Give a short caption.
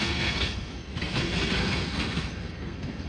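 Freight train rolling past.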